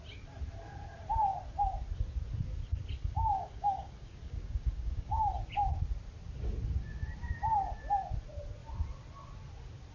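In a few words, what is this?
bird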